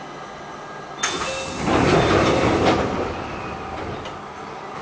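Air-operated passenger doors of an Enshu Railway train closing at a station stop: a sudden hiss of compressed air about a second in, then a louder rumble of the door panels sliding shut that ends in a knock near three seconds and fades away.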